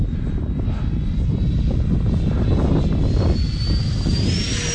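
The 90 mm electric ducted fan of a model jet whines in flight. About three seconds in, the whine rises in pitch and grows louder as the jet powers into a vertical climb.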